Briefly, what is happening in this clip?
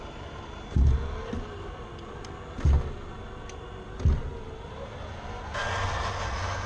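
Electric drive of an RC model Zil 130 truck whining faintly as it crawls with its two-axle trailer, with four sharp thumps as the wheels of the truck and trailer drop off a small wooden ramp.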